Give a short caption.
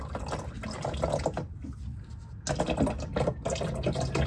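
Automatic transmission fluid running out of the ZF 8-speed transmission's drain hole and splashing into a drain pan.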